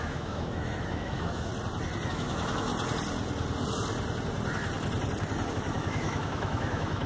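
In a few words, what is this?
outdoor ambience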